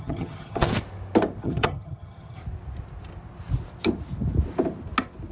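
A pipe wrench working the steering cable nut on an outboard motor's tilt tube: a handful of separate metal clicks and clanks as the wrench grips and turns. Near the end a loud, steady hum with several fixed pitches starts suddenly.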